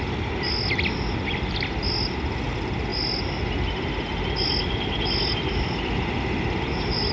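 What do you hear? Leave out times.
Natural bush chorus.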